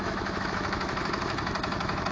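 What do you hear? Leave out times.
The single-cylinder diesel engine of a power tiller being hand-crank started.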